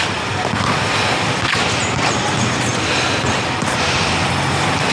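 A basketball bouncing on a concrete court: a handful of sharp, irregularly spaced thumps over steady background noise.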